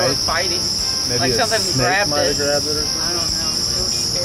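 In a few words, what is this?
voices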